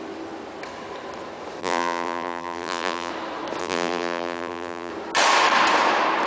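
Badminton rally in a large sports hall: sharp racket hits on the shuttlecock and knocks of play, the loudest hit coming about five seconds in and echoing away over the next second.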